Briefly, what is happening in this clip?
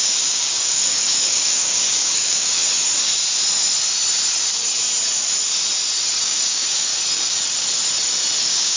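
Handheld electric stone cutter running at full speed as it cuts a vertical groove into a plastered wall, a loud steady high-pitched whine with hiss.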